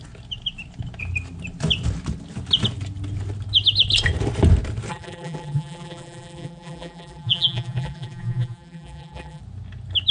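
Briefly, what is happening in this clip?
Three-week-old chicks peeping in short, high, trilled chirps while pecking feed from a ceramic dish, with irregular sharp taps of beaks and feet on the dish.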